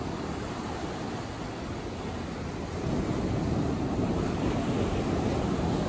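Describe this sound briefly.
Ocean surf breaking close by and washing up the sand.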